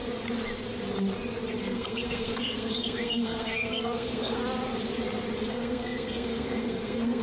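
Angry honeybees buzzing in a steady drone around their smashed-open hive, stirred up by a bear's break-in. A few short high chirps sound around the middle.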